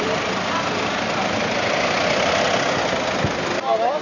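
A vehicle engine idling steadily under indistinct voices, with a single short knock about three and a half seconds in.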